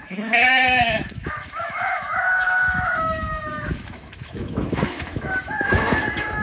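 A rooster crows once, a pitched call starting about half a second in and held for roughly three seconds. In the second half comes the clatter of a flock of sheep's hooves on stony ground, many quick irregular clicks, with another drawn-out animal call over them.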